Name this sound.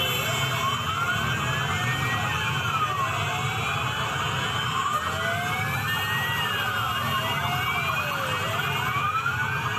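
police siren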